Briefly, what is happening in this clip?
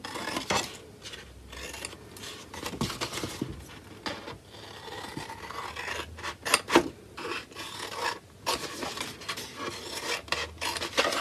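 Scissors snipping through patterned paper in a run of faint, irregular cuts, with some rubbing of the paper as it is handled.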